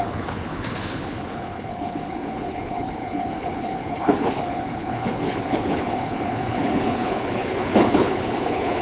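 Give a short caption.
Japanese railway level-crossing bell ringing steadily while a Tobu 8000-series two-car electric train runs past over the crossing.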